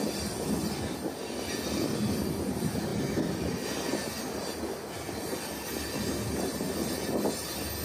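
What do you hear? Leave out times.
Loaded iron-ore wagons of a very long freight train rolling along the track, heard from on top of an open wagon: a continuous rumble and rattle of steel wheels and wagon bodies, with scattered sharp metallic clanks.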